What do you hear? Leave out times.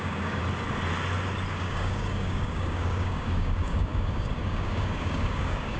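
Diesel engines of a Komatsu crawler bulldozer and a dump truck running steadily under load, a constant low drone.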